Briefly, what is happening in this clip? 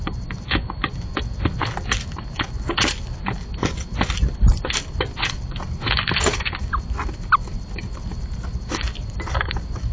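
Irregular sharp clicks and taps of northern cardinals and mourning doves pecking and cracking seeds in a cardboard box.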